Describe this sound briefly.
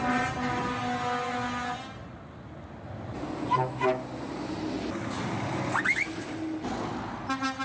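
Lorry air horns sounding one after another: a run of short toots and longer blasts of differing pitch, over truck engine noise.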